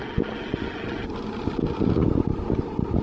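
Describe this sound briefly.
Wind buffeting the microphone: irregular low thumps over a steady hiss.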